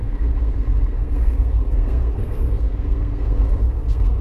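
Moving passenger train heard from inside an AC coach: a steady low rumble of the running gear and track.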